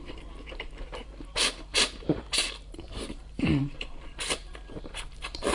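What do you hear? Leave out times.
Close-miked eating sounds of spicy Buldak fire noodles: several long slurps.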